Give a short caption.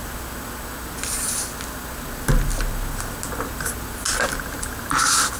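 Double-sided score tape being pulled off its roll and its liner peeled, with scattered short crackling and scratching sounds as it is laid and pressed along the cardstock edges.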